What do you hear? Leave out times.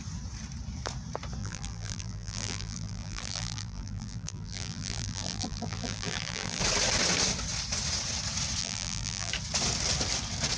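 Rustling and handling at a broody black silkie hen's nest as a hand works under her, through feathers and nest litter, with scattered small clicks.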